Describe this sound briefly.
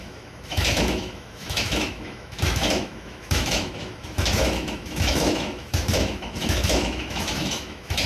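Boxing gloves smacking a double-end bag in quick, irregular flurries of punches.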